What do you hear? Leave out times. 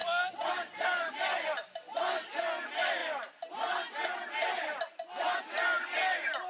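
A crowd of protesters shouting together, many voices overlapping and rising and falling in short pulses.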